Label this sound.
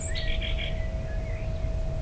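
songbird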